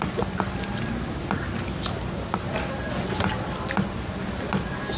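Two people eating rice and fish with their hands: chewing and mouth smacks with sharp clicks scattered about one or two a second, over a faint steady hum.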